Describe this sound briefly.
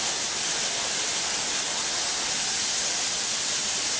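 LMS Class 8F 2-8-0 steam locomotive standing with steam hissing steadily from around its cylinders.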